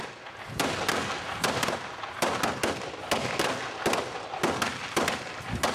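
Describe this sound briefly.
A string of firecrackers going off in a rapid, continuous crackle of sharp bangs.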